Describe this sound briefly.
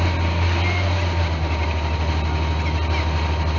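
Car engine idling, a steady low hum heard from inside the car in slow traffic.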